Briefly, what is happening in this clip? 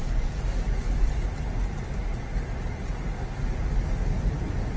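Car driving: a steady low rumble of engine and tyre noise, with a few brief louder bumps.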